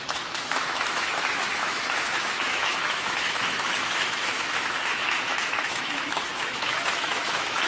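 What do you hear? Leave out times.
Audience applauding.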